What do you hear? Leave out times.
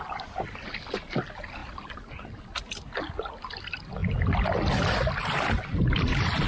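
Water splashing and lapping around a small wooden canoe as it is paddled, with scattered light knocks against the hull.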